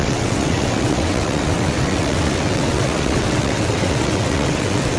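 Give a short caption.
River rapids: swollen white water rushing over and between boulders in a rocky gorge, a steady rush of water.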